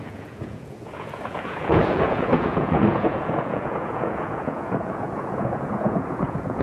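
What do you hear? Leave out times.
Thunderstorm: thunder rumbling over a steady hiss of rain.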